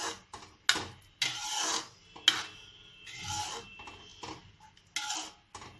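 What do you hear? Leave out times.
A spoon scraping and knocking against a metal cooking pot as paneer and vegetables are stirred into a thick white sauce. The strokes come irregularly, some leaving a brief metallic ring.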